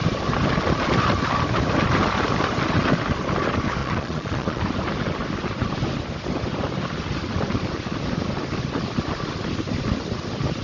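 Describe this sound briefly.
Wind gusting on the microphone over the steady wash of breaking surf.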